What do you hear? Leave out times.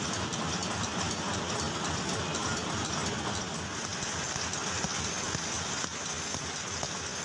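Belt-driven screw-making machine running steadily, a dense fast metallic clatter with small screws rattling in its hopper drum.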